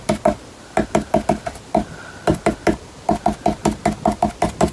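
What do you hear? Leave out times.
Stencil brush pouncing paint through a stencil onto a wooden breadboard.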